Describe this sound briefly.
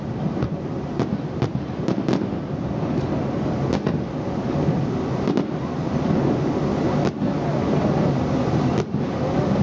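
Fireworks display.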